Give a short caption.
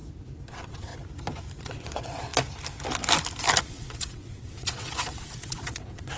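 A cardboard trading-card box being opened and its foil card packs pulled out and set down in stacks.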